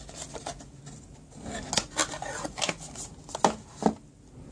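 A smartphone being pulled out of its cardboard retail box: cardboard and plastic rustling and scraping, with a run of sharp clicks and taps in the second half.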